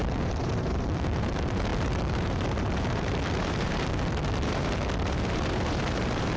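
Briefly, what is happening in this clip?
Jet boat powered by an Oldsmobile 455 V8 running at speed, a steady loud engine drone under the rush of spray and heavy wind buffeting on the microphone.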